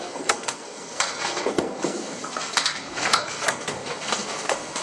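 Candlepin bowling alley din: irregular sharp knocks and clatter of balls and wooden pins from several lanes, over a steady background noise of the hall.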